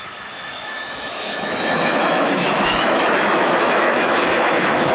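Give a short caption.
Everts Air Cargo DC-9's twin Pratt & Whitney JT8D turbofans spooling up for takeoff.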